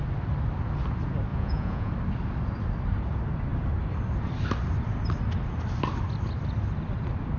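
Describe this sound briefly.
Tennis balls struck by racquets and bouncing on a hard court.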